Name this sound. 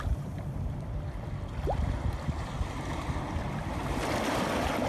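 sea waves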